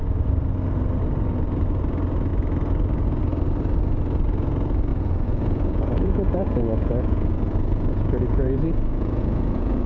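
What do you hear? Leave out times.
Loud, steady wind and road rush picked up by a microphone inside a motorcycle helmet while riding, with the motorcycle's engine running steadily underneath.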